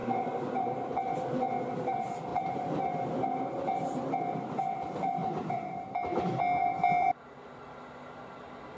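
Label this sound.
crossing alarm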